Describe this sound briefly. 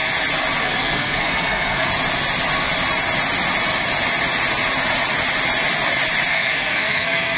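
Sawmill saw running steadily as it cuts boards from a red meranti log, a continuous machine noise with no breaks.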